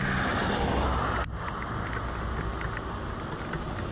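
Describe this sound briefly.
Highway traffic.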